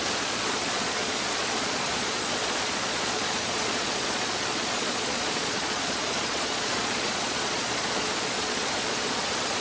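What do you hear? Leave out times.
Aircraft radial engine running on the ground with its propeller turning, heard as a steady, even rushing noise that is mostly hiss, with no distinct engine beat.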